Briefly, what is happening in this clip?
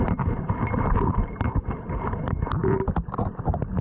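Muffled rush and rumble of river current heard with the microphone underwater, broken by frequent sharp clicks and knocks of stones and gravel.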